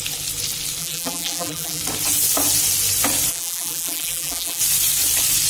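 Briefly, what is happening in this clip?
Sliced onions sizzling in hot oil and ghee in a kadhai, stirred with a wooden spoon that knocks against the pan now and then.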